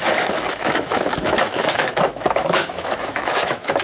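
Stiff clear plastic blister packaging crackling and crinkling as hands pull it apart to free a die-cast toy, a dense, irregular run of snaps and crackles.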